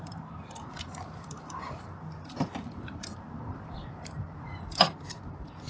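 Irregular small metallic clicks and clinks of a hand ratchet and its socket working a bolt loose by hand, with a louder click about five seconds in.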